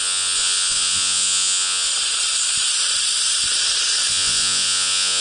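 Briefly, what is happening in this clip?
High-speed dental drill with water spray cutting into a molar to remove an old composite filling, with suction running alongside: a steady high hiss.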